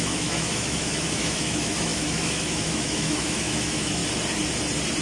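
Steady rushing noise with a low, even hum from a ventilation fan, unchanging throughout.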